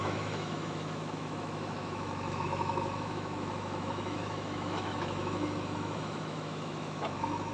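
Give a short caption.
JCB 3DX backhoe loader's diesel engine running steadily, its pitch stepping up and down under changing load as the machine drives through soil and digs with its backhoe bucket.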